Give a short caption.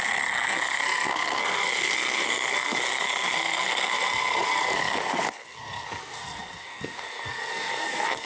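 Hexbug Bobble Bot toy running on a hard floor: its small motor gives a steady, high-pitched buzz and rattle.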